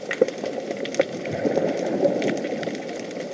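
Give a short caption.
Underwater ambience picked up by an action camera in its waterproof case.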